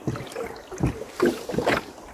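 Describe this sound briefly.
Oars rowing a small boat: irregular short knocks and small splashes as the oars work and dip in the water, with some wind rumble on the microphone.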